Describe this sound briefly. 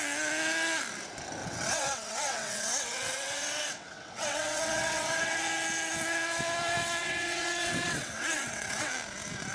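Radio-controlled monster truck's motor revving as it drives.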